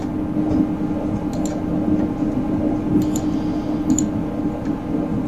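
Computer mouse clicking, several short sharp clicks a second or two apart, over a steady low hum.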